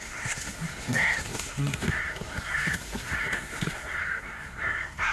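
An animal calling repeatedly: about seven short calls, evenly spaced at roughly one and a half a second, starting about a second in, over faint rustling in dry grass.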